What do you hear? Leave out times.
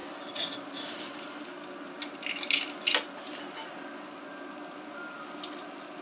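Scattered light clicks and taps of hands handling the Anet A8 3D printer's X carriage and frame while threading its timing belt.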